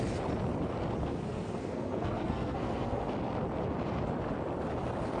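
Steady rush of wind on the microphone of a moving motorbike, mixed with the bike's engine and road noise.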